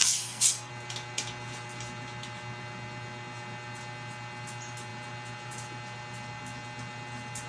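A small bottle's cap twisted open: two short, sharp bursts of noise about half a second apart, then a few faint clicks, over a steady electrical hum.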